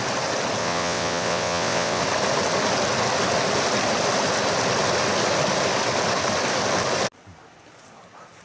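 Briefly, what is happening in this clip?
Mountain stream rushing over rocks and a small cascade: a loud, steady water noise.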